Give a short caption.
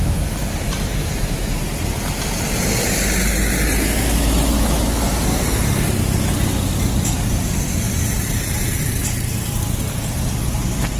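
Road traffic of trucks and other vehicles passing slowly on a hill, their engines running with a steady low rumble that swells and eases several times as vehicles go by.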